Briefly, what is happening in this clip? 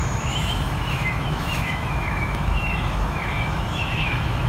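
Birds chirping and singing in the background over a steady low outdoor rumble.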